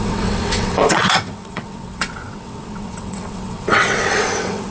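Handling noise at a modelling workbench during soldering work: a quick cluster of clicks and rustling about a second in, two faint ticks, and a short rustle near the end, over a steady low electrical hum.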